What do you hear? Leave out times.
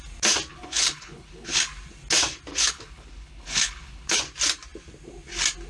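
Homemade 3D-printed Caliburn spring-plunger foam blaster in its Rival-ball setup, being primed and fired repeatedly: a run of about a dozen sharp clacks and pops. Fitted with the weakest spring, it shoots softly.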